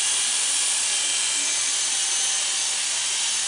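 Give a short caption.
Corded electric hair clippers running steadily while cutting short hair on the side and back of the head.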